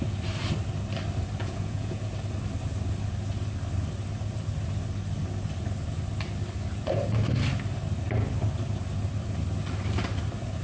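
Steady low hum with a faint hiss in a small kitchen, broken by a few light knocks and clatters of a spoon and spice jar about seven to eight seconds in.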